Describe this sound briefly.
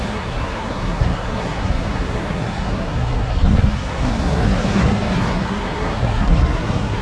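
Surf breaking and washing over a rocky shore of boulders and cobbles, the noise swelling and easing as waves come in, with a strong low rumble of wind buffeting the microphone.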